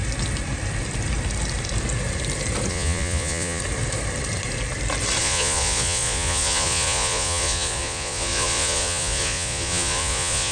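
Sambal chilli paste sizzling in a pot with pieces of crab. The sizzle grows louder about five seconds in, and a spatula stirs the crab through the sambal near the end.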